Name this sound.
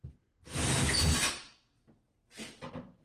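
cordless drill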